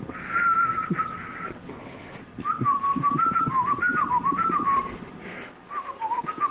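A person whistling to a dog in three short phrases, the pitch wavering up and down in small steps like a little tune.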